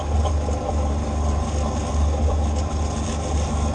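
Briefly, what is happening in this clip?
Kubota B2601 compact tractor's three-cylinder diesel engine running steadily under load while the front-mounted snowblower throws snow.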